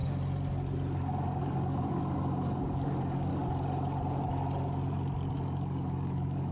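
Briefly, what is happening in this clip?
The four-cylinder engine of a 1942 Farmall H tractor running steadily.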